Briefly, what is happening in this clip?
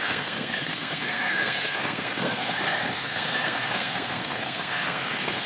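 Wood lathe spinning a vase while a gouge cuts the rim, a rough scraping with shavings coming off.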